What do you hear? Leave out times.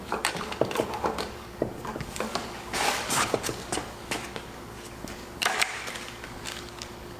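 Rapid mechanical clicking and rattling of tools working the fasteners and fittings on top of an aluminium car fuel tank. It comes in two long runs with a short lull between them.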